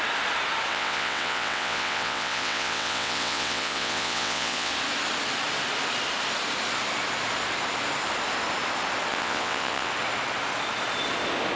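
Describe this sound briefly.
City buses running on wet pavement, a steady mix of engine and tyre noise.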